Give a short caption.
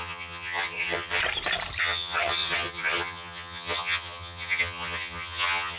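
A dog lapping water at a small spring basin, a quick irregular run of wet licks and splashes, with the spring's thin stream trickling underneath.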